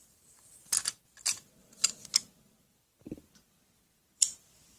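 Black & Decker toy tool set's hard plastic pieces clicking and clacking as they are handled and set down: several sharp clicks in the first half, a dull knock about three seconds in, then one more click.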